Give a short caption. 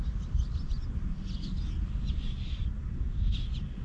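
Small birds chirping and trilling in short repeated calls over a steady low rumble.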